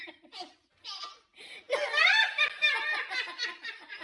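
A man's hearty belly laughter: short breathy bursts, a brief catch of breath about a second in, then a loud rising whoop of laughter about two seconds in that runs on in rapid pulses.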